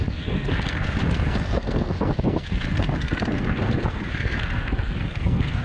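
Wind buffeting the microphone of a mountain bike's onboard camera, with tyres running over dry, loose dirt and frequent knocks and rattles from the bike over bumps during a fast descent.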